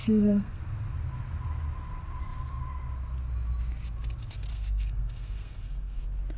3. julij 2013
tišina se pne skozme
koža, ki počiva
skoz tišino ljubezen molči